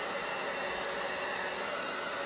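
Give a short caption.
Hair dryer running steadily on its low fan and cool setting, a constant whoosh of air.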